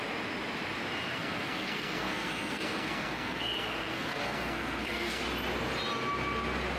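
Steady outdoor street traffic noise, with a few short high-pitched beeps and a couple of sharp clicks near the middle, and a low rumble swelling from about four and a half seconds in.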